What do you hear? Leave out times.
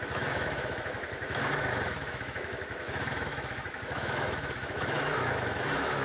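Underbone motorcycle engine running, swelling and easing a few times as the gear lever is pressed, with the bad engine noise that sounds like it is about to fall apart when going into gear; the owner suspects a broken bearing or a failing gearset inside the engine.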